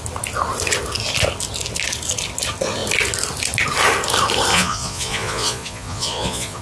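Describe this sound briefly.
Yorkshire terrier chewing a hard dog treat close to the microphone: faint, irregular crunches and clicks of teeth biting through it.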